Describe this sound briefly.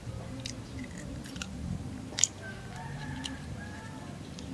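Grilled chicken torn apart by hand and bitten and chewed: a few sharp snaps and crackles.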